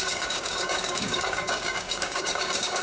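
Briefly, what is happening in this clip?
Fries tossed in a stainless steel bowl: light ticking of a spice shaker.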